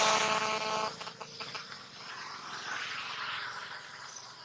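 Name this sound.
insect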